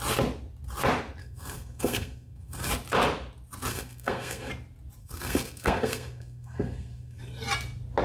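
Chef's knife slicing peeled ginger finely on a chopping board: a series of uneven knocks of the blade on the board, roughly two a second.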